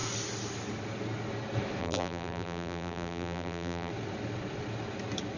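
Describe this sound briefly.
Steel spatula clinking and scraping against a stainless steel pot of bottle gourd.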